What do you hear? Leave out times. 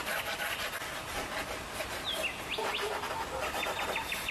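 Pencil sketching on watercolour paper: a steady run of short, scratchy strokes as the lead rubs across the page.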